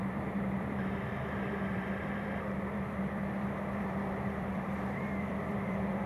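Krone BigX 770 forage harvester chopping maize and blowing it into a tractor-drawn silage trailer, with the tractor engines running alongside: a steady machine drone with a constant low hum.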